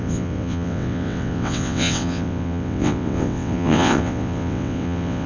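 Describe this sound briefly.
A few light clicks and handling knocks over a steady low background hiss while a Windows desktop PC is being shut down.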